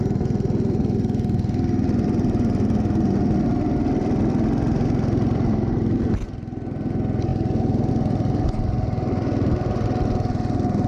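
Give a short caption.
1972 Gravely Commercial 10A walk-behind tractor with a snow thrower attachment, its 10 hp Kohler K241 single-cylinder engine running steadily under load while throwing snow. A steady high whine sits over the engine.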